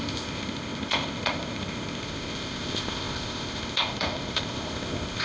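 Sharp small clicks from handling the clamp-on gooseneck LED grill light: two about half a second in and two more about three and a half seconds in, with a few fainter ticks, over faint room noise.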